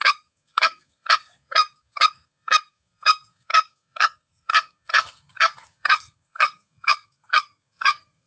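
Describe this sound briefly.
Green junglefowl calling.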